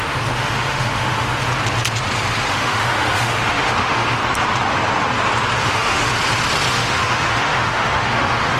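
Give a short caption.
Steady rush of wind on the microphone and road traffic noise while cycling at about 30–45 km/h among cars.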